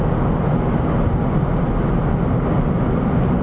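Steady rumble and rush of a MiG-29's twin turbofan engines and airflow inside the cockpit, flying at about Mach 1 while accelerating.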